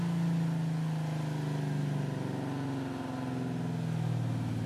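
1995 Camaro Z28's LT1 V8 on a chassis dyno, breathing through long-tube headers and a 3-inch Borla cat-back exhaust, winding down after a pull: its note falls steadily in pitch and settles to a lower, steady note about four seconds in.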